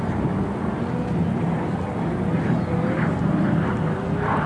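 Douglas C-47 Skytrain's twin radial engines droning steadily as the plane flies past.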